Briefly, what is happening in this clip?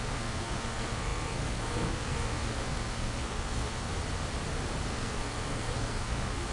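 Loud, steady hiss of recording noise, even from low to high pitch, with nothing else heard over it.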